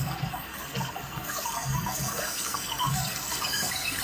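Heavy rain on a moving car, heard from inside the cabin: a steady hiss of rain and tyre spray on the wet road, with scattered irregular knocks.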